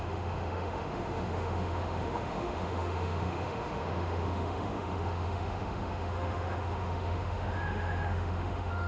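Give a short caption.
Bus engine running steadily: a constant low hum under a wash of road and ambient noise.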